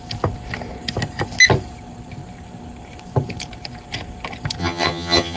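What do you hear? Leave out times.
Irregular plastic clicks, taps and rattles of a handheld infrared thermometer being handled as a 9-volt battery is fitted into its grip compartment, with light metallic jingling from the carabiner clip on its handle. A faint steady hum runs underneath.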